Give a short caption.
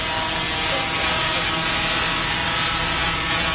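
Quanser Qball quadrotor's propellers running in flight: a steady buzzing hum with many even overtones, sounding muffled with its top end cut off.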